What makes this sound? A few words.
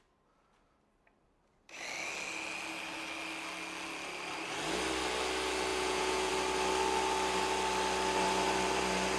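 jigsaw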